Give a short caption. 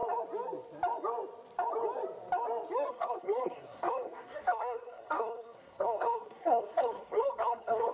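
A pack of foxhounds baying together, many overlapping cries without a pause. The hounds are marking to ground: the sign that a fox has gone to ground in an earth.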